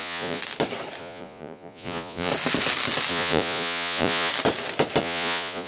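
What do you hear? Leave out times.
Aerial fireworks crackling: dense, rapid popping and crackling from stars bursting overhead.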